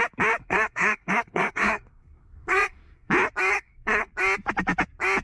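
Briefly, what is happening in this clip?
Duck call blown in runs of rapid, loud mallard-style quacks to work ducks toward the decoys. There are three runs, the last faster and denser.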